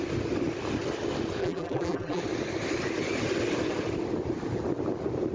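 Strong wind buffeting the microphone, a steady loud rumble over the wash of surf on a choppy sea.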